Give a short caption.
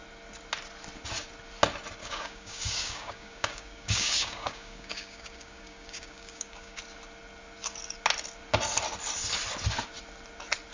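Small paper poinsettia blossoms and a holly leaf being pinched and folded into shape by hand: scattered paper rustles, crinkles and light clicks, over a faint steady hum.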